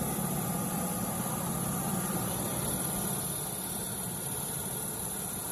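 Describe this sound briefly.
Twin-screw snack pellet extrusion line running, with its die-face cutter.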